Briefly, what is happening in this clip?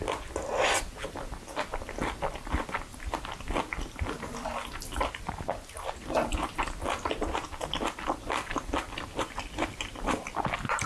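Close-miked chewing of jajangmyeon, black bean sauce noodles: a steady run of sticky mouth clicks, smacks and small crunches, with a few louder bites scattered through.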